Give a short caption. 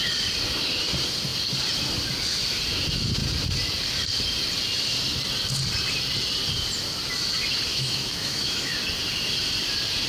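A steady high insect chorus of outdoor ambience.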